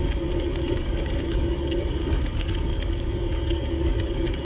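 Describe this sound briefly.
Steady wind and road rumble from riding a bicycle along a street, with a constant hum and a few small ticks.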